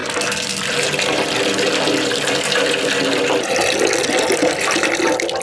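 Tap water running steadily and splashing into a large aluminium basin.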